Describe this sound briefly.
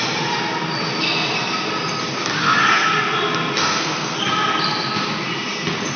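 Basketball game sounds in a large echoing gym: a ball bouncing on the hardwood floor, sneakers squeaking in short high chirps, and indistinct voices of players.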